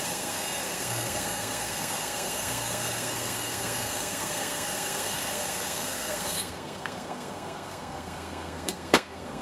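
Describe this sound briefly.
Kuppet twin-tub portable washer's wash tub agitating a full load of bedding in soapy water: a steady motor hum with churning, sloshing water.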